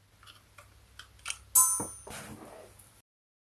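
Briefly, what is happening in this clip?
Small metal hand tools clicking and scraping on the metal screw base of an LED bulb as its centre contact is pried out to free the driver circuit.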